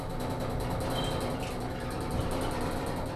Hotel Gloria - elevator
riding the elevator
23 June 2012, ~08:00